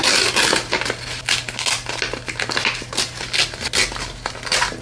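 A small paper-and-plastic packet being crinkled and torn open by hand: a run of irregular crackles that thins out toward the end.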